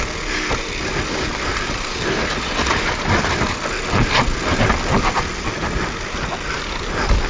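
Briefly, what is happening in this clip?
Mountain bike ridden along a forest trail: continuous tyre and rolling noise with a low rumble and irregular knocks and rattles from the bike.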